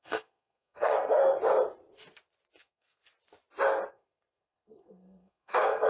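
A dog barking in several bouts: a single bark a little under half a second in, a run of barks around two seconds, another bark about three and a half seconds in and a second run near the end.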